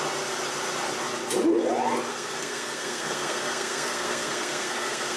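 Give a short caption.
Drill press running a twist drill into an aluminium block.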